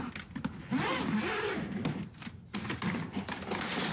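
A black hard-shell suitcase being opened on a counter: its zipper pulled round in several noisy strokes, with short pauses between them.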